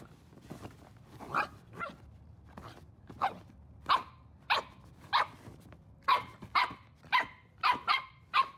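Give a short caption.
Miniature Australian Cattle Dog puppies yapping.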